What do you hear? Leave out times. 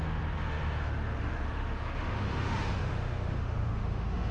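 Motorbike engine running as the bike rides along a street, heard from the rider's seat with wind and road noise.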